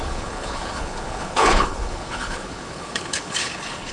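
Rotisserie spit and its metal fork being handled: one short scrape about one and a half seconds in, then a few light clicks as the fork is slid along the spit rod into the chicken.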